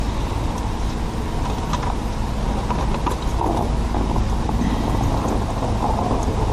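Engine oil trickling and dripping into a plastic drain pan as the drain plug of a Kymco Agility 50 scooter is slowly unscrewed by hand, with a few light clicks and ticks over a steady low background noise.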